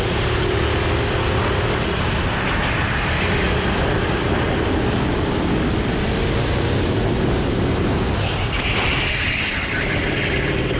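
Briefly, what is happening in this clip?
Go-kart engine running hard as the kart laps, its note rising and falling with throttle and speed over a heavy low rumble.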